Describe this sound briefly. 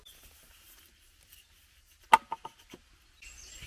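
Dry wood being hand-sawn in three bursts of rasping strokes.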